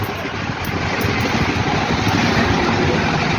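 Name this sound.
road traffic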